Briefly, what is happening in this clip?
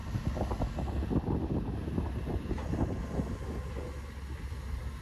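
Heavy diesel engine of construction machinery running steadily.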